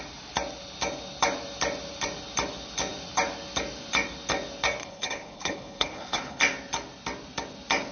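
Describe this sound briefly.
Arc welding on structural steel.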